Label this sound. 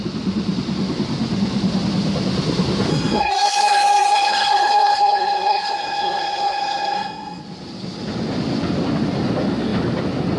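steam train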